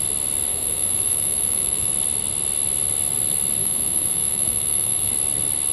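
Outdoor ambience: a steady high-pitched insect drone over a low wind rumble on the microphone, with no distinct hoofbeats.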